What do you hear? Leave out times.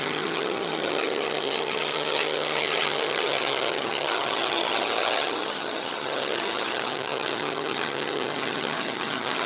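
A pack of B-Mod dirt track race cars at racing speed, their engines loud throughout and repeatedly rising and falling in pitch as the cars sweep through the turns and down the straights.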